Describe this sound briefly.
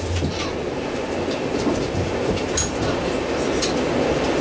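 Stockholm Tvärbanan A32 tram running along the track, heard inside the passenger cabin.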